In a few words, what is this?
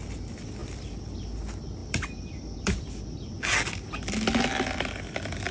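bamboo shoot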